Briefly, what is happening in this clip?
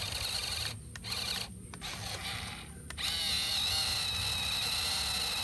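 Small electric motor and gearbox of a toy RC tractor whining.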